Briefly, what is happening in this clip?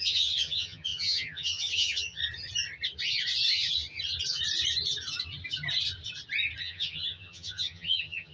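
A flock of cockatiels chirping and calling nonstop, many short overlapping calls at once.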